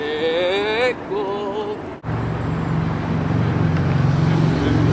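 A short rising wordless vocal tone, then, after an abrupt cut, the steady low hum of a motor vehicle engine running.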